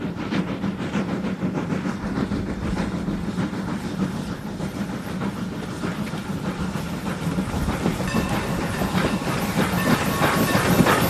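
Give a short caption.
Norfolk & Western 4-8-0 steam locomotive No. 475 approaching and passing with a passenger train, its exhaust beats and running gear growing steadily louder.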